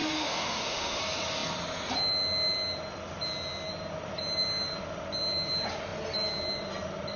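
Pneumatic hot press letting out compressed air in a loud hiss that cuts off suddenly about one and a half seconds in, as the press opens. Then its buzzer gives five or six short, high beeps about a second apart over the machine's steady hum.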